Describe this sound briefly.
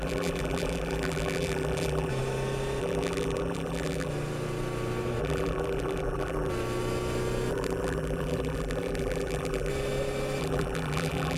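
Kawasaki Z900RS inline-four engine and exhaust running steadily while cruising, its pitch drifting slowly up and down with small throttle changes.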